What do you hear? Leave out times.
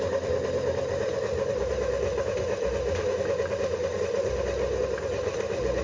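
Kenwood Chef stand mixer's motor running steadily at low speed, its hook turning through bread dough with a constant hum.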